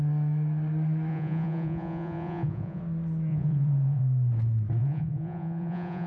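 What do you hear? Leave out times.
Fiat Punto 75 ELX's four-cylinder petrol engine running with no mufflers, heard from inside the cabin. It is loud, climbing in pitch under acceleration and dropping back several times as gears are changed.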